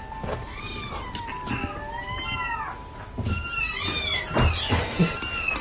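Young kittens mewing over and over, with many short, high, arching cries that overlap. The cries grow busier and louder in the second half.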